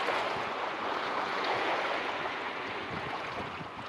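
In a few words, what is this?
waves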